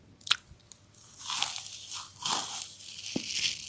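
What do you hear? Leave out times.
Close-up crunching of frozen french fries being bitten and chewed: dense sharp crackles throughout, with several heavier, duller chewing bursts.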